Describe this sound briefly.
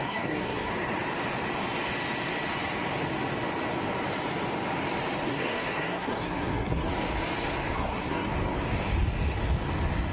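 AH-64D Apache attack helicopters flying over, their twin turboshaft engines and rotors making a steady loud noise with a thin, steady whine.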